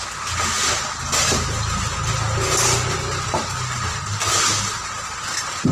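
Knife work on a raw suckling pig on a cutting board: three short scraping swishes, then a sharp knock near the end, over a steady low hum.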